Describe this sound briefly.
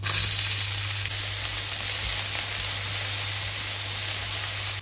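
Crumbled sausage and chopped onion sizzling in a frying pan while a wooden spatula stirs them.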